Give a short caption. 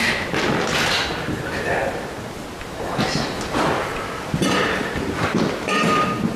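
A few sharp knocks and clicks in a quiet room.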